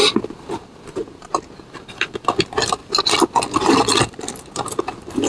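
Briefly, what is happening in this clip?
Rummaging through a handbag.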